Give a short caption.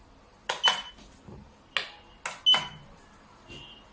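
Xiangqi pieces set down hard on the board as the players move in turn: sharp clacks, several in quick pairs, some with a short ring.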